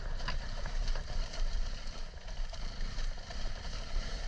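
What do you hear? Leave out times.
Adventure motorcycle riding steadily, its engine running under a constant rush of wind and road noise, with a few sharp ticks scattered through.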